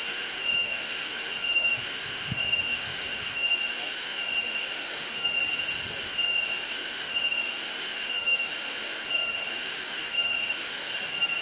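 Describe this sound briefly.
Insect chorus: a steady high-pitched whine with a higher layer that pulses evenly throughout.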